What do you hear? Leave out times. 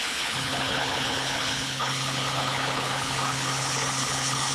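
Plasma torch on a CNC plasma table hissing steadily as it cuts through sheet metal, with a low hum that starts and stops several times.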